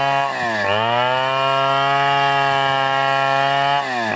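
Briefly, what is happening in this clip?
Two-stroke chainsaw ripping a sengon (albizia) log lengthwise.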